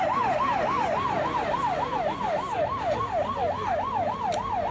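Fire truck siren sounding a fast yelp, about four sweeps a second, each jumping up and gliding back down, growing slightly fainter and cutting off suddenly near the end.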